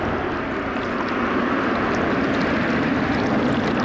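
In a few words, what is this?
wind and waves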